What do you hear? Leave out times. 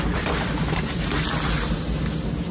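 Rubbing and rustling as a leather ankle boot is handled and pulled onto a foot, with clothing shifting, and a few soft knocks.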